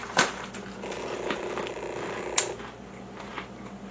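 Plastic snack bag crinkling and rustling as it is held up and turned in the hand, with scattered crackles and a sharper crackle about two and a half seconds in.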